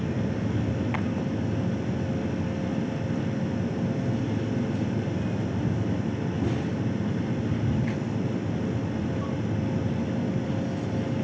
Soundscapes > Indoors
In this recording, you can hear the different sounds of a waiting room at the Almazora Health Center. Recorded on October 17, 2025.